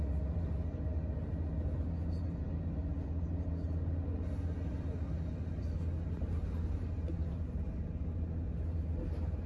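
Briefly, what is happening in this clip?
Inside a moving city bus: a steady low rumble of the engine and road noise, with no sudden events.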